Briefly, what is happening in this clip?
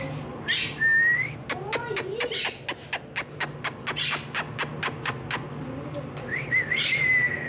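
A green parrot makes a fast run of sharp clicks and three loud upward-gliding whistles.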